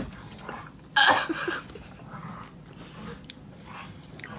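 People chewing jelly beans, with small mouth noises and a short disgusted vocal noise about a second in.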